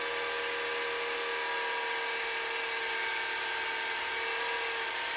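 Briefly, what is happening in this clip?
Keda 56-63 195Kv brushless outrunner motor whining steadily as it spins a propeller in air through open gears.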